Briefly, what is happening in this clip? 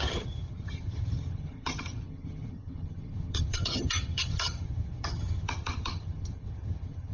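Metal scoop scraping and clinking against a metal pan and a steel compaction mold as moist soil is scooped into the mold. A few scrapes early on.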